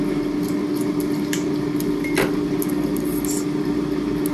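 Air fryer running with a steady, even fan hum at one pitch. A single sharp knock about two seconds in.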